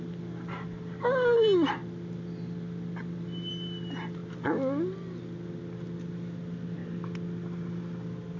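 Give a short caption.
Dog whining.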